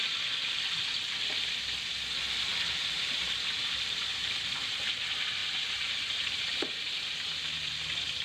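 Breaded chicken pieces frying in hot oil in a wok: a steady sizzle. A couple of faint knocks come as a knife prods the golden-brown pieces to check they are cooked through.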